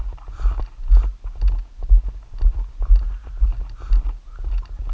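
Footsteps walking on a gravel dirt road, about two steps a second, each a low thud with a short crunch of gravel.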